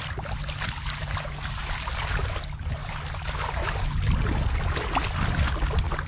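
Hands groping and sloshing through shallow muddy water: a continuous wet wash of small splashes and crackles, over a steady low rumble.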